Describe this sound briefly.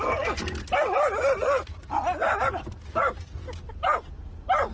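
Dog whining and howling in long, wavering cries.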